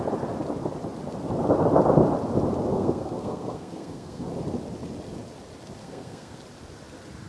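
Thunder rumbling from a severe storm, swelling to its loudest about one and a half seconds in and then rolling away into a fainter rumble.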